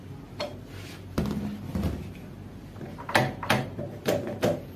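Hands handling motorcycle handlebar controls and a newly mounted dimmer knob: a scatter of sharp clicks and light knocks, with four quick ones close together near the end.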